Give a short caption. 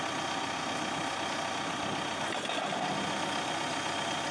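Cat 420F backhoe loader's four-cylinder diesel engine running steadily while the backhoe boom and stabilizer leg are worked hydraulically, with a few clunks along the way.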